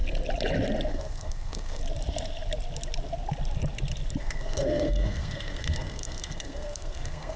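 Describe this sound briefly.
Water sloshing and gurgling around a camera held just under the surface, muffled as heard underwater. Scattered sharp clicks and a few knocks.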